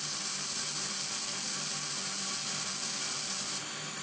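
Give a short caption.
MIG (gas metal arc) welding arc on 4-inch heavy-wall pipe, .030 ER70S-6 wire in C25 gas at about 17 volts, running steadily in short-circuit transfer for the cap pass.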